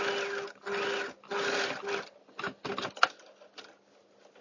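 Bernina 1008 domestic sewing machine stitching in short bursts: four brief runs of a few stitches each, stopping and starting, during understitching. Then a few sharp clicks and knocks as the work is handled and taken out from the machine.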